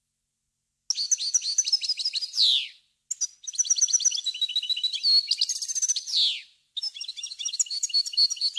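European goldfinch singing: three phrases of rapid, high twittering trills, each ending in a falling note, starting about a second in.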